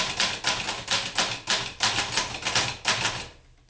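Manual typewriter being typed on: a quick, uneven run of key strikes, about five or six a second, that stops about half a second before the end.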